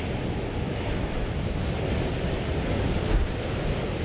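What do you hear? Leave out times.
Storm wind buffeting the microphone in irregular gusts over the steady rush of a rough, breaking sea.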